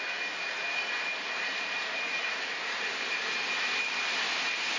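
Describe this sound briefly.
O gauge model trains running on three-rail track: a steady rolling whir of wheels and motors, with a thin high whine that comes and goes.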